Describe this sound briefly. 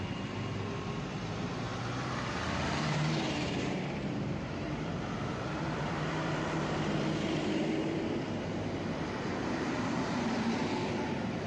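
Diesel farm tractors running as they drive past one after another.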